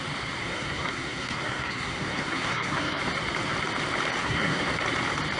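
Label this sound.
rain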